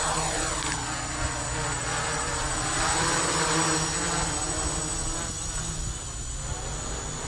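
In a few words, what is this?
drone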